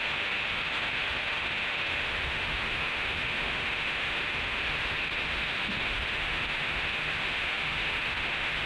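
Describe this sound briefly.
Heavy rain falling steadily, an even hiss.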